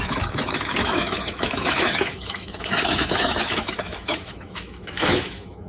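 Aluminium foil crinkling as it is tipped up, with small crisp hash brown rounds pattering and clattering off it onto a plate. A sharper knock comes a little before five seconds in, then it goes quiet.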